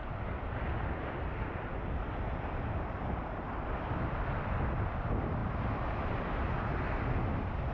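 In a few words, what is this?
ocean waves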